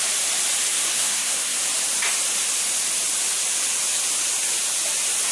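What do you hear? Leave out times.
Steady rush of a waterfall, an even hiss of falling water with a few faint ticks.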